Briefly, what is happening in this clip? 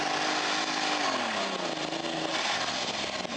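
Small modified pulling tractors running flat out while dragging a weight sled, their engines loud over a hiss of tyre and track noise.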